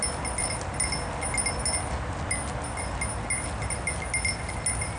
grazing sheep, bird, highway in the background
Capation : ZOOMH4n
15 April 2022, 19:00